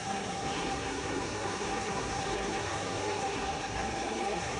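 Belt-driven stainless steel coriander grinder running steadily, a continuous whirring noise with a steady mid-pitched hum.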